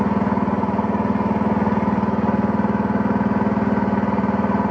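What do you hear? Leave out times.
Engine of a small wooden boat running steadily at an even speed while under way, a constant motor hum with no change in pitch.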